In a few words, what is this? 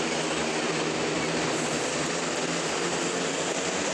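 speedway motorcycle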